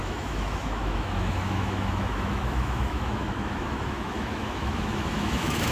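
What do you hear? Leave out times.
Steady low rumble of road traffic, with a diesel-hauled train moving slowly away.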